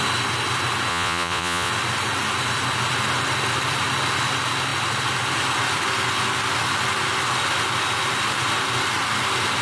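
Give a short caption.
Electric drill running steadily as a Bosch 4 mm Multi Construction bit grinds into the enamelled cast iron of a bath, a continuous grinding whine with no break.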